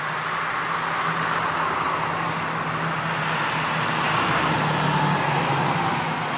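Outdoor street ambience: steady road-traffic noise with a low hum, swelling a little toward the middle.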